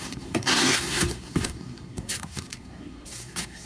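Rustling and scraping of a cardboard ceiling fan box, its paper instruction sheet and foam packing being handled, with the loudest rustle about a second in followed by scattered light knocks and scrapes.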